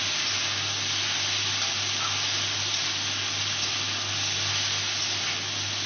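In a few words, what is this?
frying food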